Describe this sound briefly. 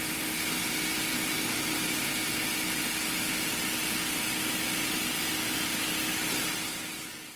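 A small vacuum diaphragm pump running steadily, drawing vacuum for a gripper's silicone suction cups: a continuous mechanical hum with a steady low tone.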